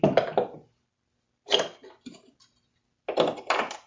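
Metal clinks and clanks of an engine motor mount and its bolts knocking against the bracket as the mount is set in place by hand, in three short bursts.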